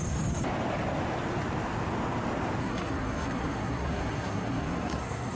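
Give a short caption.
Outdoor ambience.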